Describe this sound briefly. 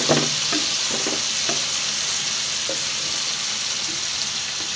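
A splash of water hitting hot oil, fried onions and spices in a nonstick pan: a loud sizzle that starts as the water goes in and slowly dies down.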